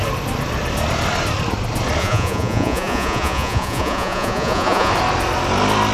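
Motorstar Easyride 150N scooter's single-cylinder engine running through a freshly fitted stock Yamaha NMAX exhaust pipe, revved with its pitch rising and falling, then pulling away near the end.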